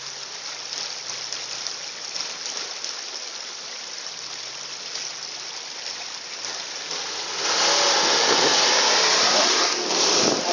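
Four-wheel-drive SUV's engine running low with shifting revs as it works through deep mud, under a steady hiss. About seven and a half seconds in, a much louder rushing noise takes over for roughly three seconds, then drops away.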